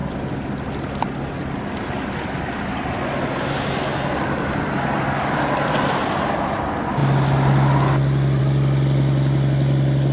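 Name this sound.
ship engine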